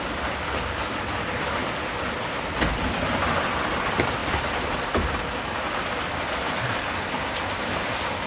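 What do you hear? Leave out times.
Steady rain falling on a garden and the house, a continuous patter with scattered sharper drip ticks.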